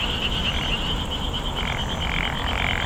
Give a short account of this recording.
...after a long dry period there are some summer rain events in Gangwon-do...the days of rain stir amphibian activity in the small remnant wetland...still, the water level has dropped due to the nearby 위엄 dam responding to summer electricity demand in nearby Seoul...